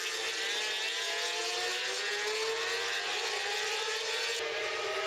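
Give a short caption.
A pack of Grand Prix road-racing motorcycles passing at race speed: many engines at once, their notes overlapping and rising and falling as the riders shift gears and work the throttle.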